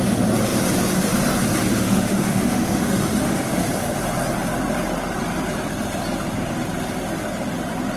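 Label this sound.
jet ski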